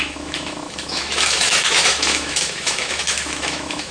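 Plastic zip-top storage bag crinkling as it is handled, with a run of small irregular clicks as its zipper seal is pressed shut.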